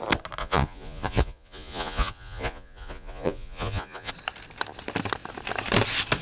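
A DVD box set's packaging being handled and opened: crinkling and rustling with a string of sharp clicks and knocks.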